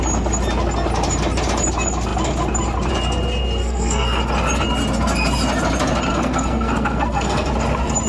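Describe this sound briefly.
Diesel engines of a Komatsu D21A bulldozer and dump trucks running under work, a dense steady engine noise, with short high beeps a few times.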